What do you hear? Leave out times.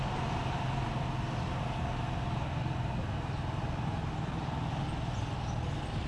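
Motorcycle engine of a tricycle running steadily while riding, with road and traffic noise around it.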